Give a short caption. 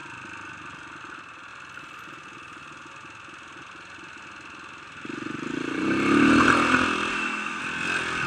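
Dirt bike engine running on a trail ride, revving up and down with the throttle.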